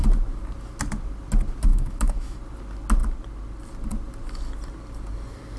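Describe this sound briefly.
Typing on a computer keyboard: uneven runs of keystroke clicks with short pauses between them.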